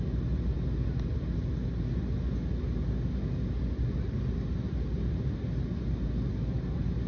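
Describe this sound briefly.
Cabin noise inside an Embraer E190 on final approach: its wing-mounted GE CF34-10E turbofans and the airflow over the fuselage make a steady low drone with a faint hum.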